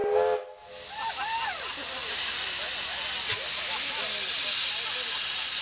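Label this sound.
steam locomotive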